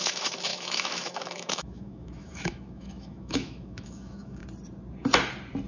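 Silver foil trading-card pack being torn open: one loud crinkly rip lasting nearly two seconds. Then a few faint, short swishes of the cards being slid and handled.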